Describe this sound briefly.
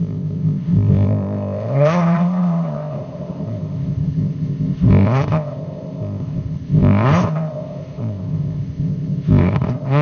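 2011 Volkswagen Jetta Mk6's 2.5-litre inline-five with a loud aftermarket exhaust, heard at the tailpipe. It idles steadily on a cold start.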